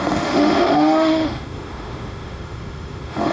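A person snoring twice: two drawn-out snores about three seconds apart, the first rising and falling in pitch.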